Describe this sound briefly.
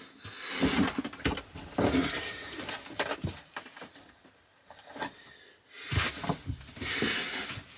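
Scattered knocks and rustling.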